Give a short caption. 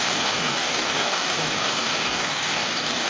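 Chopped tomatoes and onions sizzling and simmering in a pot.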